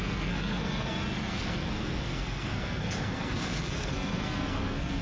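Steady low rumble of street traffic, with a few faint clicks.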